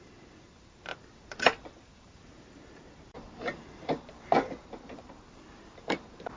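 Scattered clicks and knocks of a motorcycle carburetor being worked loose and pulled out by hand, about half a dozen, with the sharpest knock about two seconds in.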